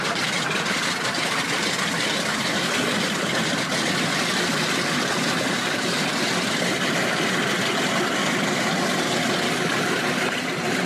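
Big radial piston engines of World War II fighters running steadily at idle on the ground, a loud, continuous rumble.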